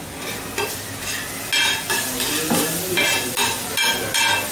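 Steel spatula stirring and scraping onion-tomato masala on a hot flat tawa, the masala frying with a faint sizzle. From a little under halfway in come about five sharp metallic clinks of the spatula striking the tawa, roughly every half second.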